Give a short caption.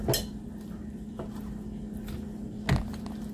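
Three light knocks of kitchenware being handled at a crock pot, over a steady low hum.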